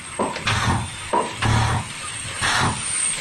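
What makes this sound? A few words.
fluid extractor pump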